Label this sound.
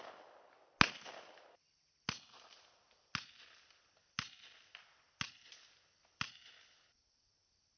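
gunshot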